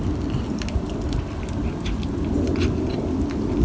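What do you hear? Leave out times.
Tabby cat crunching dry cat food, with irregular small crisp crunches over a steady low background hum.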